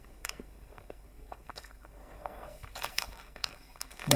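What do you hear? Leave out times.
Chewing of a grape Hi-Chew fruit chew, with scattered soft mouth clicks.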